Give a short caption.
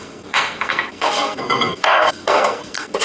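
Orange peel being grated on a stainless steel box grater.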